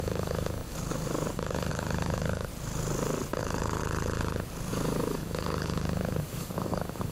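A domestic cat purring, faint and close, in runs of about a second with short breaks between them.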